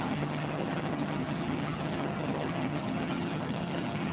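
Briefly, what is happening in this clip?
Freight train of tank cars and loaded flatcars rolling past at steady speed: a continuous wheel-on-rail rumble with regular clickety-clack as the wheels cross rail joints.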